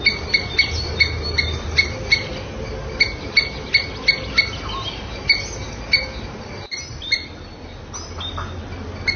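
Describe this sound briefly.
Squirrel calling.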